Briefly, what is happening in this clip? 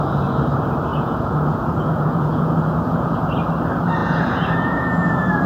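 Outdoor dawn ambience.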